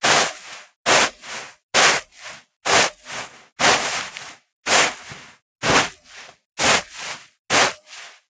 Footsteps Sand 3
Boots, Dirt, effect, Foley, Footstep, Footsteps, Grass, Ground, Leather, Microphone, NTG4, Paper, Path, Pathway, Rode, Rubber, Run, Running, Shoes, sound, Stroll, Strolling, Studio, Styrofoam, Tape, Walk, Walking